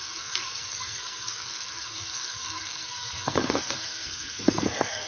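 A steady kitchen hiss, with a few short knocks and clatters around the middle and shortly before the end.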